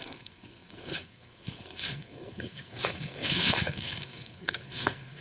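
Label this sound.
dog digging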